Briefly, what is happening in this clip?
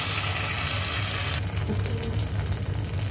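Dosa batter sizzling as it is spooned into the hot, oiled cavities of an appe pan.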